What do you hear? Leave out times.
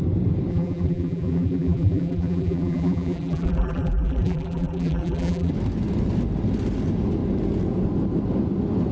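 Cabin noise of a Boeing 737-800 landing, heard from a window seat over the wing: a loud, steady rumble of engines and airflow.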